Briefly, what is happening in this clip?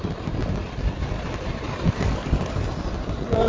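Passing road traffic and wind rumble heard from a moving bicycle.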